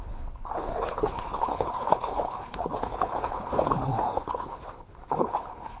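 A hooked bullhead catfish thrashing and splashing at the surface of the water close by, starting about half a second in and going on in choppy spurts.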